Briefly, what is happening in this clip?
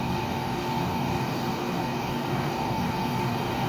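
Air conditioner's outdoor unit running continuously, compressor on, with a loud steady hiss and a steady tone as the refrigerant charge is topped up.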